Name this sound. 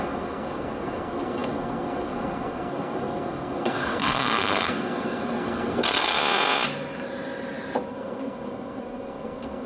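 angle grinder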